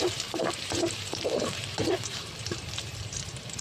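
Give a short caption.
Sliced shallots sizzling in hot oil in a metal wok.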